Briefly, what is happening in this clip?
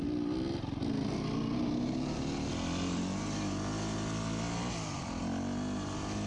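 Dirt bike engine being ridden, its pitch rising and falling over and over as the throttle opens and closes.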